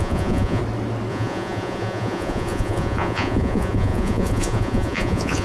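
Paintbrush dabbing and working wet epoxy resin into fiberglass cloth, with soft squishing and a few sharp clicks in the second half, over a steady low hum.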